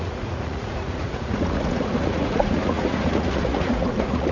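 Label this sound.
cement mixer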